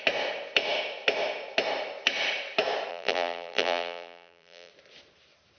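A hammer struck about nine times at an even two blows a second, each blow ringing, then it stops.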